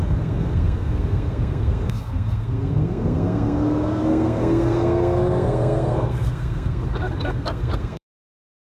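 Steady low road and wind rumble heard from inside a car at high autobahn speed. About two seconds in, the V8 exhaust of a Dodge Challenger SRT running close alongside rises in pitch as it accelerates, holds a steady note for about three seconds, then cuts off suddenly.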